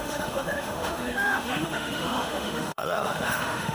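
Hoofbeats of a ridden horse galloping on a sand track, with a crowd's voices and shouts throughout. The sound drops out briefly about three seconds in and comes back louder.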